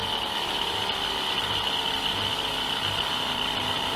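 Small Stirling machine running by itself as a hot gas engine, its head heated to a glow: a steady mechanical running sound with a low pulse about twice a second.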